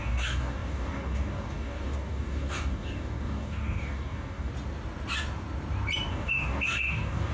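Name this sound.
songbird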